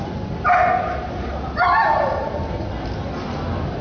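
A dog barking twice, about a second apart: a short bark, then a longer one that falls in pitch.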